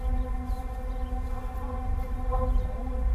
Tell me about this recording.
(Winter, Birds, Pipes, binaurals)